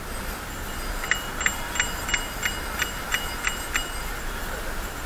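Bicycle bell rung about eight times in quick succession, roughly three dings a second, over a steady low rumble.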